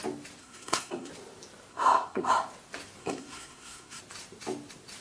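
Fingers tapping and scratching on an old ornate picture frame, with a few short puffs of breath blowing dust off it, the two loudest about two seconds in.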